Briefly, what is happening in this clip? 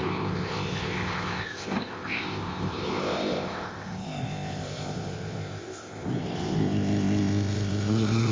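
Heavy diesel dump trucks on the road. One passes close with a fast pulsing engine note.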